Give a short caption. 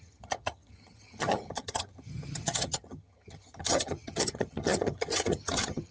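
Hand socket ratchet clicking in quick runs as its handle is swung back and forth, loosening a car door check strap's mounting bolt, with soft handling knocks in between.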